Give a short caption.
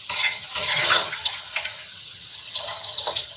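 Metal ladle scraping a wok as crisp fried taro cubes are scooped out and tipped into a bowl, the hard pieces clattering, in three bursts over a light sizzle of oil.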